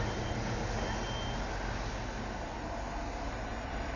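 Steady low rumble of heavy demolition machinery running, with no distinct crashes or impacts.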